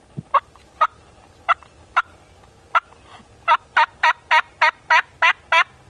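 Turkey yelping: five separate yelps, then a steady run of eight quicker yelps at about three a second.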